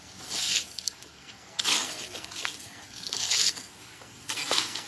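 A sandy soil mix of river sand and compost poured into a clay pot in four short pours, each a brief hiss.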